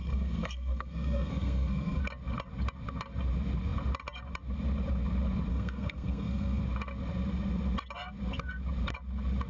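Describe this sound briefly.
1994 Jeep Cherokee XJ driving, heard from beside its front suspension under the vehicle.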